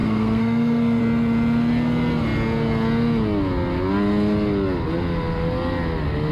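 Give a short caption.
Snowmobile engine revving continuously as the sled is ridden through deep powder, heard from on board; its pitch keeps rising and falling with the throttle, with several sharp brief dips.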